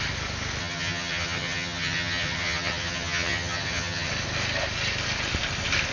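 Battery-powered Plarail toy train running on plastic track: a faint, steady motor whir with light clicking of the wheels on the rails.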